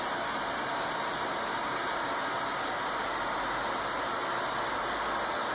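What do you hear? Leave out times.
Steady, even rushing hiss of a gear grinding machine working the teeth of a large double helical gear.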